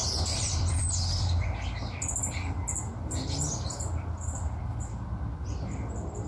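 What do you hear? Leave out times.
Birds chirping: short high calls scattered through, over a steady low rumble.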